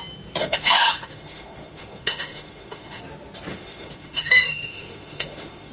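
Stainless-steel lids and metal dishes clinking as they are set down and covered: a few separate clinks, the loudest about a second in, one with a short ring later on.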